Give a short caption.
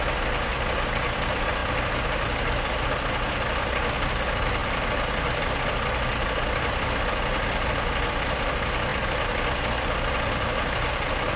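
2006 Caterpillar C13 inline-six diesel engine idling steadily in the truck, running evenly with no change in speed.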